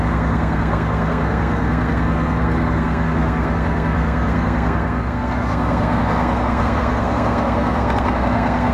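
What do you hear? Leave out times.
Caterpillar 3412 V12 diesel engine on a 550 kW generator set running steadily, freshly started after years of sitting.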